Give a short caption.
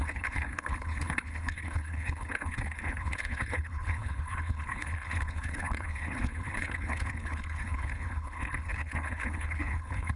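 Mountain bike riding downhill fast on a rough dirt trail, heard through a camera mounted on the bike: a continuous low rumble of tyres and frame over the ground, with many small knocks from bumps and rattles.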